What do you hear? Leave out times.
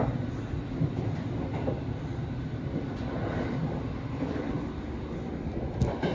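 Running noise of a JR 681-series electric train heard in its vestibule: a steady low rumble with a few short knocks and rattles scattered through it.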